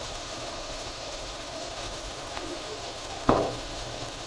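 Chicken pieces simmering and sizzling in their juices in a saucepan, a steady bubbling hiss. A single sharp tap about three and a half seconds in.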